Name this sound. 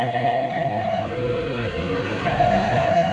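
level-crossing alarm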